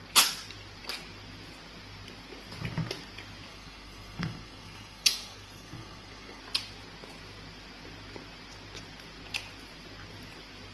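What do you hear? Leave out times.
Close-miked mukbang eating sounds of a man eating pounded fufu and egusi soup by hand.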